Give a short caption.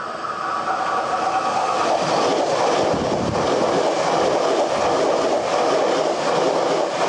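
Hankyu electric train approaching and passing at speed close to the microphone: a rumble that grows louder.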